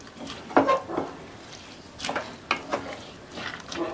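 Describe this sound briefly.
Wooden spatula stirring thick black chickpea masala in a metal kadai, scraping and knocking against the pan in irregular strokes, over a faint sizzle from the pan on the heat.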